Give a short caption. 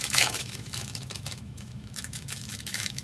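Foil wrappers of 2023 Upper Deck Marvel Platinum card packs being torn open and crinkled by hand. The sound is a string of separate rustles.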